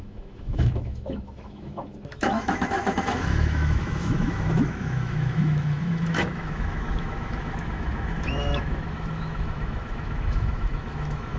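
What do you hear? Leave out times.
Boat motor running steadily.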